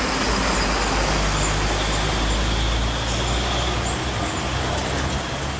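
Traffic on a tight bend: a heavy truck and a bus passing close with a deep engine rumble, which fades about two-thirds of the way through as cars follow round the curve with steady engine and tyre noise.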